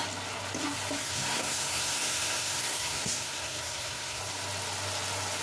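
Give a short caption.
Grated tomato sizzling in hot oil with fried onions in a kadhai, with a perforated metal spatula scraping and stirring against the pan.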